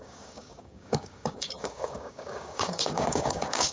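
A pocketknife blade cutting open a cardboard mailing box: a few light clicks, then about a second of scraping and tearing near the end.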